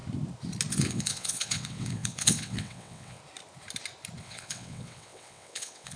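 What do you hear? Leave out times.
A collapsible camp chair being unpacked and put together.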